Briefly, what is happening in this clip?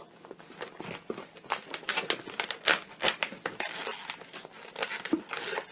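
Latex twisting balloons being handled and twisted into bubbles, the inflated rubber rubbing against itself and the hands in a dense, irregular run of short scratchy squeaks and crinkles.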